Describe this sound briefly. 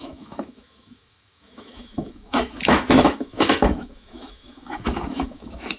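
Handling noise as Dremel accessories are lifted out of the foam insert of a metal carry case.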